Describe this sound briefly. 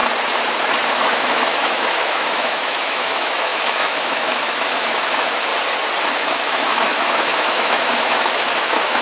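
Steady rain falling: an even hiss with many fine drop ticks.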